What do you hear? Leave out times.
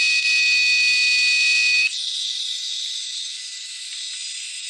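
TIG welding arc from a Telwin Maxima 200 Synergic multi-process welder, burning on steel plate with filler rod fed in.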